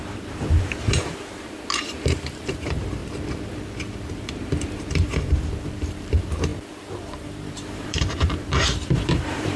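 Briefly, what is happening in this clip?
Hand work on a cattle clipper head and its metal blades: scattered small clicks of parts being handled.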